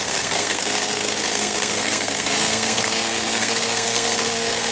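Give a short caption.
ROTO 170 cc horizontally opposed four-cylinder four-stroke model aircraft engine running on a test bench, driving a 30 x 12 wooden propeller.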